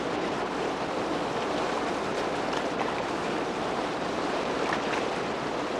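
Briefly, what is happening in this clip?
Steady roar of whitewater in a big river rapid. A few short, sharper sounds cut through it.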